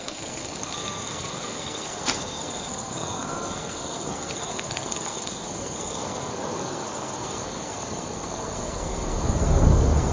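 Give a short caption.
Forest ambience of insects trilling, with one steady high cricket-like trill.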